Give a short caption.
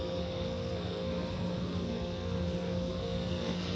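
Automatic car wash heard from inside the car: water and foam streaming over the windshield over a steady hum of wash machinery.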